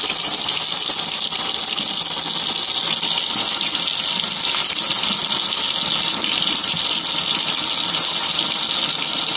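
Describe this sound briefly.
Kitchen tap running steadily into a stainless steel sink, the stream splashing over a red-eared slider turtle held under it.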